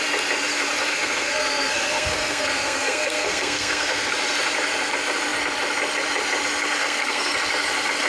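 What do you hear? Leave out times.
Scale RC construction machines running: a continuous fast mechanical rattle with electric motor and pump whines, some held steady and some gliding up and down in pitch as the machines change speed.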